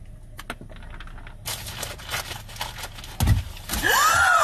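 Light taps and clicks from an ostrich pecking at a hand through a car window, and a low thump a little after three seconds. Near the end comes a loud, short shriek from the person, rising then falling in pitch.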